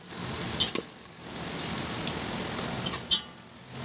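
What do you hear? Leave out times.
Chicken pieces sizzling as they fry in a pan, a steady hiss.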